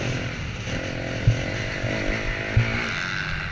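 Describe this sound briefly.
Honda CRF250R's single-cylinder four-stroke engine revving hard under race throttle, its pitch climbing and dropping in repeated surges as it is ridden through the gears and backed off for turns, with frequent knocks and thumps from the bike bouncing over the rough dirt track. Heard from the rider's helmet.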